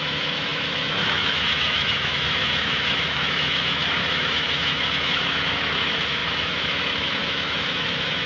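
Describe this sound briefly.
Morbark towable wood chipper running steadily at speed.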